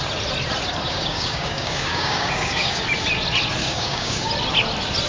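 Steady outdoor background noise with short, high bird chirps repeating several times from about halfway through.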